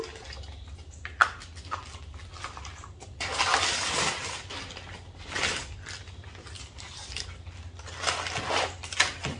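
Plastic bag and brown wrapping paper crinkling and rustling in bursts as a turbocharger is unwrapped by hand, with a few light clicks and knocks of parts set on the workbench.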